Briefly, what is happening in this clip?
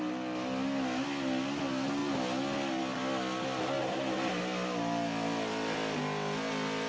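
Modified pulling pickup's engine at full throttle, hauling a weight-transfer sled.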